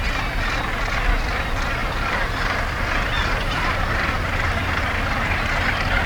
Bempton, UK - Gannet colony soundscape ...
Gannet colony soundscape ... RSPB Bempton Cliffs ... gannet calls and flight calls ... kittiwake calls ... open lavalier mics on T bar on fishing landing net pole ... warm ... sunny morning ...
22 July, 07:22